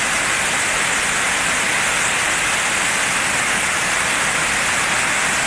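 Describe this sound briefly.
Steady rush of storm runoff pouring in a sheet over the broken edge of a collapsed road.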